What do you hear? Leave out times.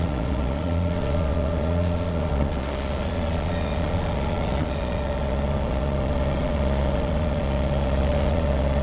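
Mizuma Railway 1000 series (ex-Tokyu 7000 series) electric train standing at a platform, its onboard equipment giving a steady hum and rumble.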